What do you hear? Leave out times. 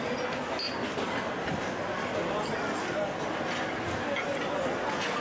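Busy restaurant din: many overlapping voices with dishes and utensils clinking now and then.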